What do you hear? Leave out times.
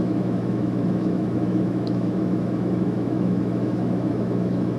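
A steady low hum of a small motor running, unchanging throughout.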